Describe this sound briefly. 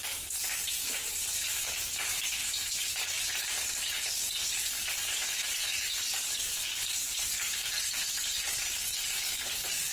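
Mustard seeds, urad dal and curry leaves frying in hot oil in an aluminium kadai for a tempering.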